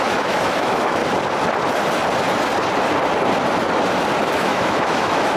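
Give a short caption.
Steady rolling noise of a moving 12 series passenger coach, heard from inside, with the light clicking of its wheels over the rail joints.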